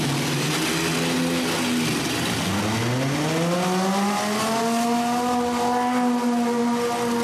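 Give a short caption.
Several demolition derby cars' six-cylinder engines running hard together.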